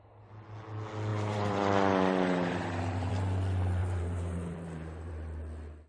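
An engine passing by: a low, steady hum grows louder about half a second in, and a whine above it falls in pitch as it goes past.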